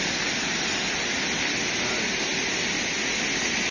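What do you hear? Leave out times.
Steady rushing of turbulent floodwater pouring through the opened weir gates of a river barrage.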